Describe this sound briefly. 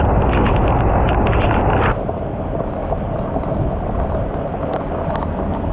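Heavy rain falling on shallow floodwater and pavement, a dense hiss full of raindrop ticks.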